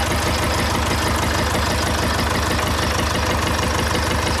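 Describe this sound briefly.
Citroën 1.6 HDi four-cylinder diesel idling with a steady, rapid clatter, running with no oil in it after about twenty minutes without oil.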